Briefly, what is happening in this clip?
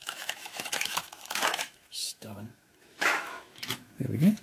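Irregular bursts of rustling, crinkling and hard plastic clicking as a diecast Matchbox toy truck is forced out of its packaging by hand.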